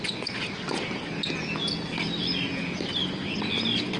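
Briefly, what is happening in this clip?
Tennis ball struck by rackets and bouncing on a hard court.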